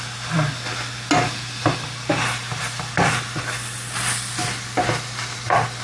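A wooden spatula stirs and turns ground pork and rice in a nonstick frying pan, giving irregular knocks and scrapes against the pan about once a second over a faint sizzle. The rice is being mixed into the cooked pork.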